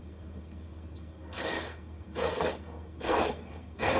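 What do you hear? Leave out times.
Four short, breathy mouth-and-breath sounds in quick succession, the last the loudest, over a faint steady hum.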